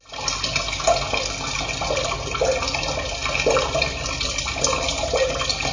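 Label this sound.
running water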